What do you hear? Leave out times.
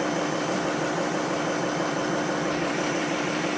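Napkin paper folding machine running steadily, a fast, even mechanical clatter.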